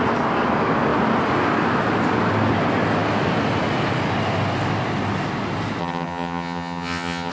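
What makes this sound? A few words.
road traffic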